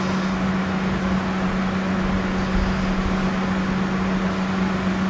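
A steady machine hum, a constant low tone over an even hiss, with nothing else standing out.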